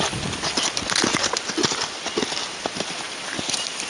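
Hoofbeats of a Thoroughbred gelding moving under saddle on a sand arena surface, an irregular run of soft thuds, with one louder, sharper sound about a second in.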